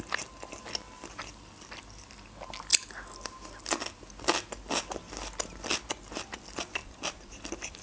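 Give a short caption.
A person chewing food close to the microphone, with many short mouth clicks scattered throughout.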